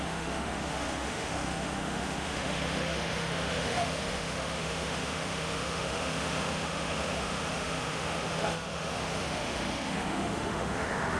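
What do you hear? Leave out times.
Small portable generator engine running steadily: an even hum under a constant noise.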